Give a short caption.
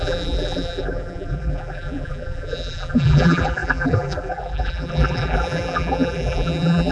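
Scuba diver breathing through a regulator underwater.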